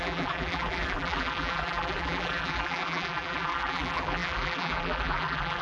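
Steady rush of heavy highway traffic, the tyre and engine noise of many cars passing together, with wind rumbling on the microphone.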